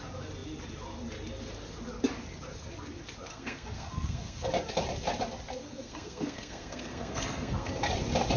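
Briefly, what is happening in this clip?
A metal ladle and spatula scraping and clanking against a wok of frying rice over a hiss of sizzling.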